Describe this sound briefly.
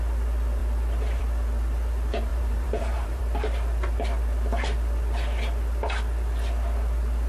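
Thick cake batter being scraped out of a bowl into a round aluminium cake tin: scattered light clicks and taps of the utensil and bowl against metal, over a steady low hum.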